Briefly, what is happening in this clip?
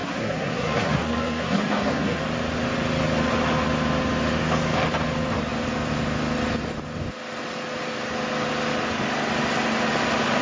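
Cummins L10 inline-six diesel of a Champion 740A motor grader running steadily while the machine works its blade.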